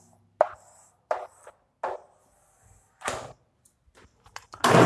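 Chalk tapping and scraping on a chalkboard as lines are drawn: scattered sharp taps, a scratchy stroke about three seconds in, and a louder, longer sound near the end.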